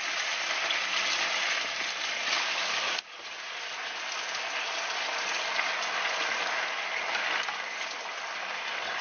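Pieces of duck sizzling in a frying pan, a dense steady crackle, with a sharp break about three seconds in.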